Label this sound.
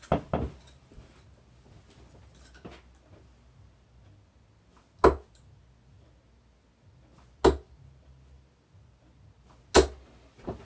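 darts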